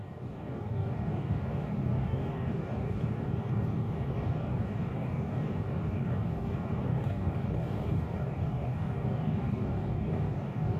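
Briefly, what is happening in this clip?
Steady cabin noise of a Boeing 777-200 in cruise, heard from a passenger seat: an even, deep rush of airflow and engine noise.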